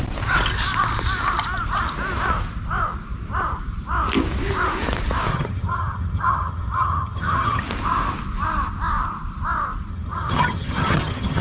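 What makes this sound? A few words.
crow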